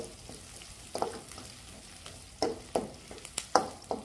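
Shallots, garlic, lemongrass and chili sautéing in oil in a metal wok: a low sizzle, with a spatula scraping and clacking against the wok at irregular moments. The loudest clacks come about three and a half seconds in.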